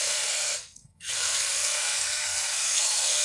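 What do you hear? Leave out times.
Makita cordless hedge trimmer running, its motor and reciprocating blades cutting through a low shrub.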